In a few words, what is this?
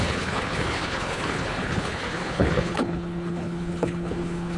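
car door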